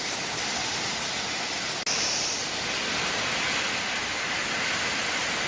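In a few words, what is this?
floodwater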